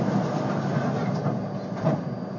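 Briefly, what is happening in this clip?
Singapore MRT Circle Line train running through a tunnel, heard from inside.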